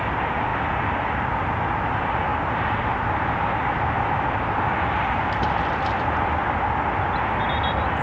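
Steady, even rumble of distant traffic, with a couple of faint clicks about five and a half seconds in and a few faint high chirps near the end.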